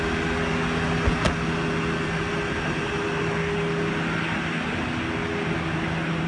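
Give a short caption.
Masterwood 12.25 CNC nesting machine running with a steady mechanical hum made of several steady low tones.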